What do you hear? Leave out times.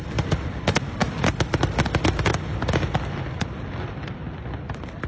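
Fireworks display.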